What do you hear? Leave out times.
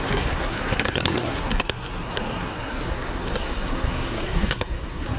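Stereo Vinyl Cruiser skateboard's wheels rolling fast down an asphalt street, a steady rumble mixed with wind buffeting the microphone. There are a few sharp clicks along the way.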